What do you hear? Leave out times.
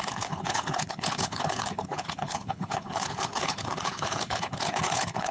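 Small, irregular clicks and taps of a bare wire loop being threaded through the screw terminals of switches on a plastic switch board, the wire and fingers knocking against the switch fittings and plastic.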